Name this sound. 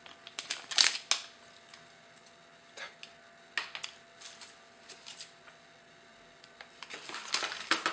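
plastic bag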